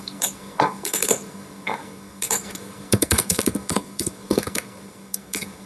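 Computer keyboard typing in short runs of quick keystrokes, with a few separate clicks between them.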